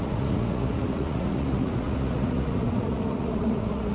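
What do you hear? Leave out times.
Rubber-tyred Santiago Metro Line 1 train running, its traction motors whining over a steady rumble.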